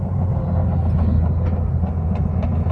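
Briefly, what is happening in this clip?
Diesel engines of a tracked excavator and a bulldozer running under load, a steady low rumble.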